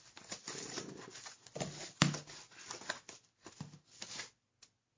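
Rustling and crinkling of packaging as bundles of wiring are handled and lifted out of foam packing, with a sharp knock about two seconds in.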